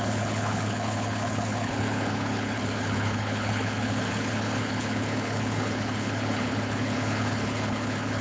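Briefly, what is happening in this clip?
JCB Fastrac 8250 tractor running under steady load while its PTO-driven FAE mulcher shreds bushes and undergrowth, a constant low drone with the hiss of the rotor chipping material.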